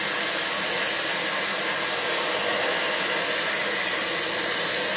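Oxy-acetylene cutting torch hissing steadily with its cutting oxygen on, the jet blowing molten steel out of a weld in a spray of sparks.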